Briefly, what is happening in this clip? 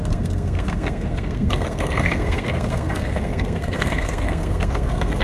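Outdoor street ambience: a steady low rumble with scattered short clicks and faint distant voices.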